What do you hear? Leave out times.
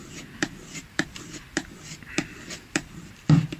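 Kitchen knife being stropped on a leather strop glued to a wooden paddle and loaded with wax compound, honing the edge: quiet back-and-forth strokes rubbing over the leather.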